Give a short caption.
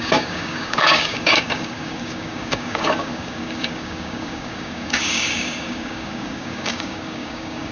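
Steel plates and a G-clamp being handled on a workbench.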